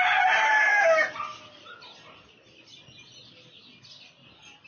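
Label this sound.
rooster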